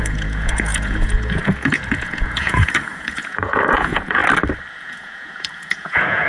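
A scuba diver's exhaled bubbles gurgling and rushing past the underwater camera in several bursts, with scattered clicks. A low steady hum stops about one and a half seconds in.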